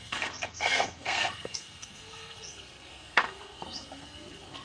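Hands working on a motorbike's front fork and brake caliper: a few short scraping, rustling noises in the first second and a half, then a single sharp metal clink about three and a half seconds in. Faint bird chirps in the background.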